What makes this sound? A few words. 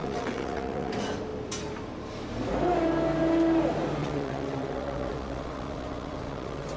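crane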